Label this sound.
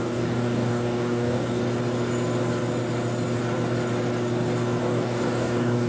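belt grinder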